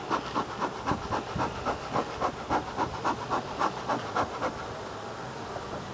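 Bee smoker's bellows squeezed in quick succession, giving short breathy puffs of air and smoke, about four or five a second. The puffing goes on for about four and a half seconds, then stops.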